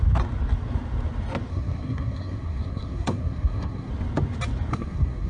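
Scattered light clicks and taps as a wooden door-trim piece is handled and its tabs slid into place on a car's door panel, the sharpest click about two and a half seconds in, over a faint low background rumble.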